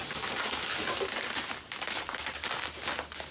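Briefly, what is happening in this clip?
Plastic food pouches crinkling as they are handled.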